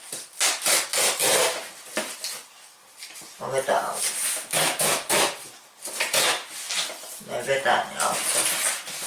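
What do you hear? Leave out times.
A cardboard shipping box being opened by hand: irregular tearing, scraping and crackling of cardboard, tape and paper packaging in bursts.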